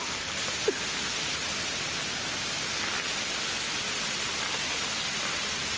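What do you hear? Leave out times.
Arc of fountain water jets spraying and splashing steadily close to the microphone, a dense even rush of water.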